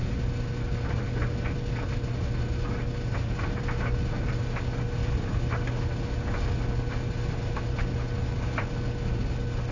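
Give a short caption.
Commercial laundromat tumble dryers running: a steady low hum with a faint constant tone above it, and irregular light clicks and ticks scattered throughout as the load tumbles in the turning drum.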